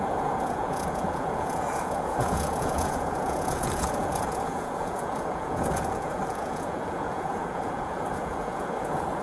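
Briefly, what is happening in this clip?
Steady road and engine noise inside a moving police patrol car, picked up by a body camera worn by the driver, with a few faint clicks and rustles.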